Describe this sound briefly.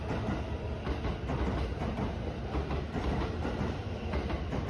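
Shinano Railway SR1-series electric train running past close by, its wheels clattering rapidly over rail joints over a low rumble.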